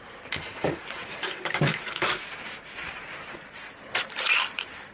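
Handling noise: a few sharp knocks and clicks with cloth rustling as a metal air pistol and a small tin are moved across a table and into a padded soft gun case. The loudest knocks come about two seconds in and again near the end.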